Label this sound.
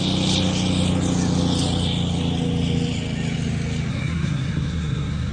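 engine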